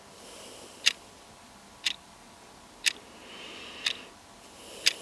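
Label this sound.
clock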